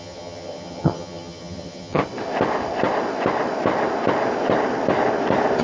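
Sharp mechanical clicks. One comes alone, then about a second later a run of nine follows at an even pace, a little over two a second, with two lighter ticks near the end.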